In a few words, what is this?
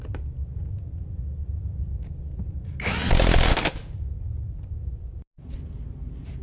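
power driver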